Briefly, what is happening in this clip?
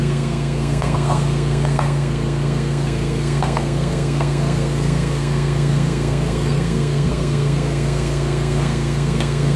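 Steady machine hum made of several steady tones.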